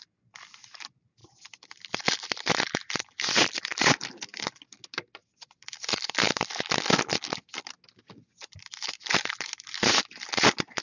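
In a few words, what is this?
card pack wrapper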